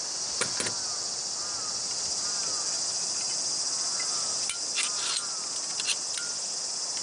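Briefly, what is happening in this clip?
A steady, high-pitched chorus of insects, with scattered short knocks and clatters from a wooden panel and a metal bar clamp being handled.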